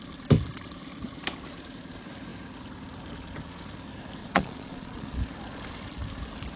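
Water sloshing against a small fishing boat's hull over the steady hum of an outboard motor, with a few sharp knocks, the loudest about half a second in.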